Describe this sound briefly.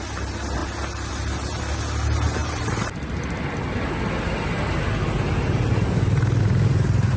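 Several motorcycles riding together along a road, engines running at cruising speed with road noise.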